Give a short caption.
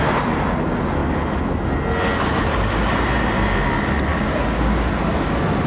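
City street traffic: cars passing and an electric tram running along street tracks.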